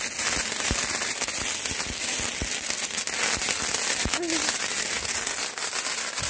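Several hand-held sparklers burning at once: a steady fizzing hiss dotted with many small sharp crackles.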